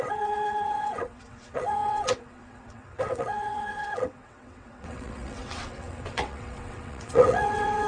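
Stepper motors of a CNC router driving the gantry in four short jogs, each a steady whine that rises in pitch as it speeds up and drops as it stops. The last and longest jog comes near the end. A low rumble joins about four and a half seconds in.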